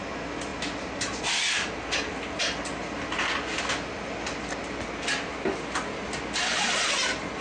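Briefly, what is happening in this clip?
Cordless drill driving screws through a steel mini-split wall bracket into plastic anchors in a concrete block wall, in a series of short bursts.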